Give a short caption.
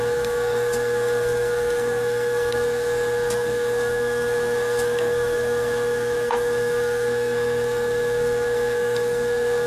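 Hipotronics high-pot tester humming steadily while it is switched on and its output is raised toward 8 kV DC across a 3-500Z tube's plate and grid.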